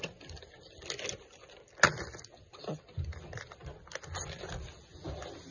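A plastic trail-mix bag crinkling on and off as a capuchin monkey paws through it, with a few sharp clicks now and then.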